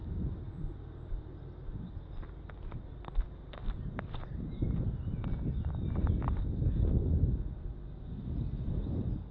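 Wind buffeting a small action camera's microphone, a low rumble that swells and fades, with a few short high chirps about two and a half to four and a half seconds in.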